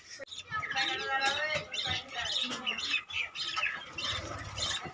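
Budgerigars chirping and warbling in a rapid run of short, high calls that starts about half a second in.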